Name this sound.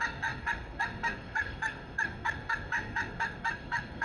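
woodpecker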